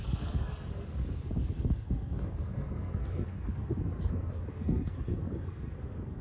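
Wind buffeting the microphone: a gusty low rumble that swells and dips unevenly.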